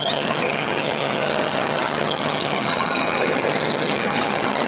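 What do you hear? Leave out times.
Badminton rackets hitting shuttlecocks and shoes squeaking on the court flooring, with sharp irregular hits from several games at once in a large echoing hall, over a steady hum and low background chatter.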